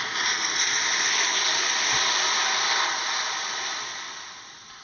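Toilet flushing: a rushing hiss of water that swells in the first second, holds, then fades away over the last two seconds.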